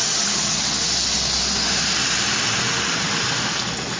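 Water poured into a hot kadhai of fried masala and chickpeas, hitting the pan with a sudden loud hiss and sizzle that slowly fades.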